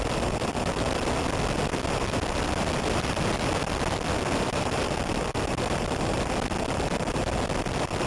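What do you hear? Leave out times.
Honda Civic rally car driven hard on a gravel track, its engine mixed with heavy wind buffeting on a roof-mounted camera.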